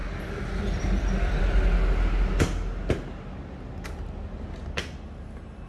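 Rustle and low rumble of hands and camera handling, then four sharp plastic-and-metal clicks and knocks as the Honda Vario 125 scooter's seat is unlatched and lifted open.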